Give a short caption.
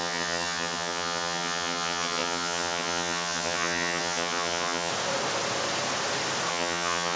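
Steady, even rushing of running water, with faint snatches of distant voices now and then.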